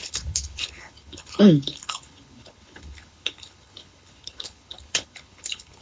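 A person biting and chewing a slice of pizza with crust: soft, wet chewing with scattered small crunches and mouth clicks. A brief hum comes about one and a half seconds in.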